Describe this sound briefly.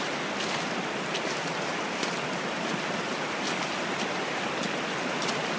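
Shallow river running over rocks, a steady rushing hiss, with a few short splashes from wading through the water.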